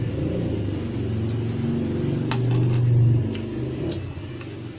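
A low rumble that swells to its loudest about three seconds in and then fades, with a few light clicks from a fork working in a paper cup of instant noodles.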